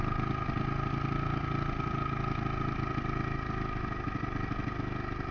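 Motorcycle engine idling steadily, with an even rapid pulse and a thin steady whine above it.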